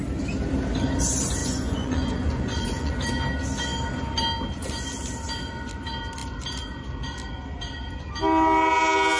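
ALCO C424 diesel locomotive rumbling past and pulling away, engine and wheels on the rails. About eight and a half seconds in, its horn starts: a loud steady chord of several tones, the loudest sound here.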